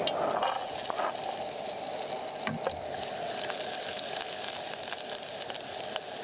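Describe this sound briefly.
Food frying in a pan: a steady sizzle with many small crackles and pops throughout.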